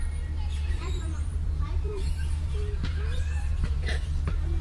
cologne, stadtgarten, kindergarten st alban - cologne, stadtgarten, kindergarten st alban, spielgelände
stereofeldaufnahmen im mai 08 - morgens
project: klang raum garten/ sound in public spaces - in & outdoor nearfield recordings
May 2008